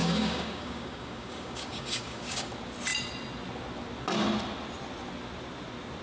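Steel fixture blocks set down on a steel workbench: two clanks about four seconds apart, each with a short ringing, and lighter metal clicks and clinks between them.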